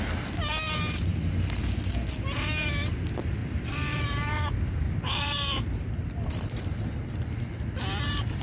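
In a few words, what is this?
cat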